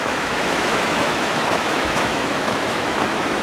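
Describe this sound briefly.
Steady rushing of a mountain stream, with scattered faint crunches of footsteps on the snowy path.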